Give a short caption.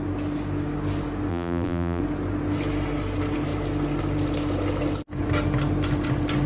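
A pot of chicken broth simmering on an electric glass-top cooktop, with liquid bubbling over a steady electric hum from the hob.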